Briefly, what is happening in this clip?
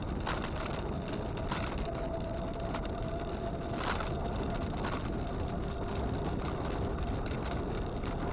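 Steady wind buffeting and rolling rumble from riding along a paved trail, with scattered sharp knocks from bumps in the surface. A faint whine comes and goes.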